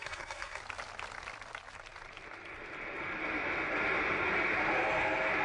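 Audience applauding: scattered hand claps at first that thicken into steady, louder applause about halfway through.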